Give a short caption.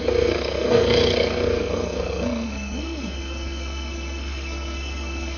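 CNC milling machine's end mill cutting a connecting rod from a metal blank.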